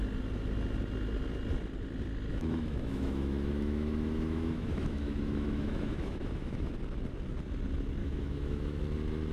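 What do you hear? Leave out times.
BMW R1250 GS boxer-twin engine pulling under a rider, under steady wind and road rush.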